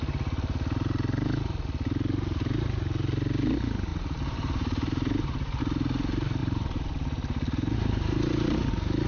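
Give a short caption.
Husqvarna FE 501 single-cylinder four-stroke enduro engine running under constantly changing throttle, its pitch rising and falling as the bike is ridden along trail.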